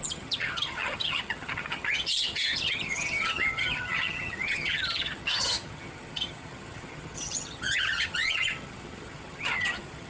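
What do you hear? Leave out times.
Young European starling singing: a rambling run of whistles, chirps and clicks in bursts, with short pauses between them.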